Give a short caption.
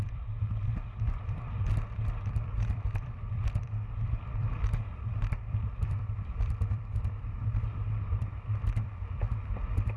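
Wind rushing over the microphone of a handlebar-mounted camera on a road bike at racing speed: a loud, steady rumble, with frequent small clicks and rattles from the bike and camera mount over the road.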